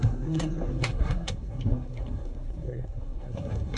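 Mahindra Bolero pickup's diesel engine and road noise heard from inside the cab on a rough road, a steady low rumble. Frequent irregular sharp clicks and rattles run through it.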